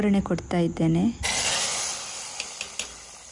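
Tempering of hot oil with mustard seeds and curry leaves poured into a pot of sambar: a sudden loud sizzling hiss about one and a half seconds in, with a few crackles, fading away over about two seconds. A woman's voice speaks briefly before it.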